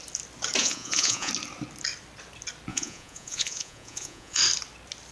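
Tuna salad with mayonnaise and relish being stirred in a bowl with a utensil: faint, wet squishing and scraping, with one sharp knock a little past halfway.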